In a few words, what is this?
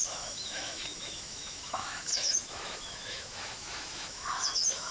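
bird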